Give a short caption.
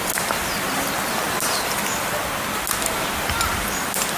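Outdoor ambience.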